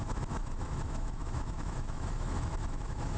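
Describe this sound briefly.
Lotus Elise S1's Rover K-series four-cylinder engine running at a steady cruise, mixed with tyre and road noise, heard from inside the small cabin.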